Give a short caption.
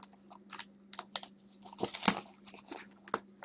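Shrink-wrapped Topps Finest trading-card boxes being unwrapped and opened by hand: plastic wrap crinkling, cardboard tearing and boxes clicking and tapping as they are handled, in irregular bursts.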